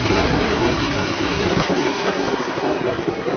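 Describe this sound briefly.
Wind blowing across the microphone, a steady rushing noise.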